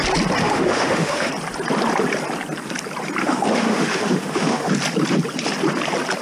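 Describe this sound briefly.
Shallow creek water rushing and splashing around an inflatable packraft running a riffle.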